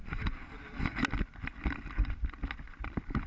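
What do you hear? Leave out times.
Camera handling noise: the microphone is jostled and rubbed against clothing, giving a loud, irregular run of knocks and scrapes over a low rumble.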